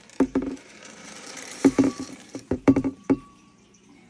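Dry cat kibble poured from a plastic container into a ceramic bowl: a soft rattling patter of pellets broken by several sharp knocks.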